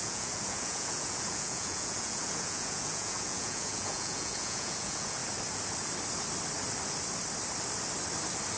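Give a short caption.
Summer cicada chorus: a steady, unbroken high sizzle, with an even lower hiss beneath it.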